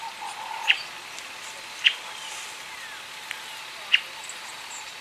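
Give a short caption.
Bush ambience.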